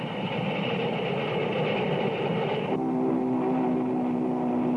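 Union Pacific 4000-class Big Boy 4-8-8-4 steam locomotive at work, a steady din of exhaust from its stacks. About three seconds in, the sound changes abruptly to its chime whistle, a long, steady chord of several notes.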